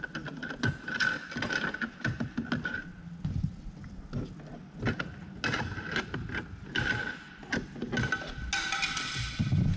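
Hard plastic trim cover being prised and worked off a car's rear door panel at the pull handle, giving many irregular plastic clicks and knocks. The cover is stiff and hard to release.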